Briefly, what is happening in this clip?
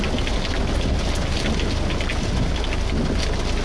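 Rain pattering on a vehicle's windshield and body: many small drop ticks over a steady low rumble.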